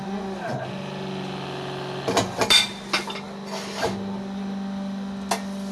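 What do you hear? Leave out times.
Fly ash brick-making machine running.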